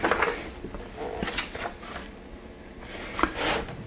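A page of a large bound book being turned by hand, paper rustling and sliding in a few short strokes.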